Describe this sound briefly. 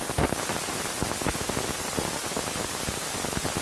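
Hiss and crackle of an old film soundtrack running over blank leader, with scattered clicks and pops.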